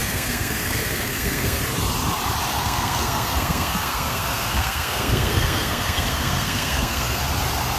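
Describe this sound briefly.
Steady, loud rushing hiss of the Jet d'Eau's high-pressure water jet and its falling spray, heard right beside the nozzle.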